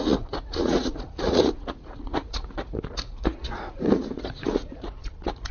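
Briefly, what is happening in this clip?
Close-miked eating: noodles slurped up from spicy soup in several runs of quick wet sucks, with chewing in between.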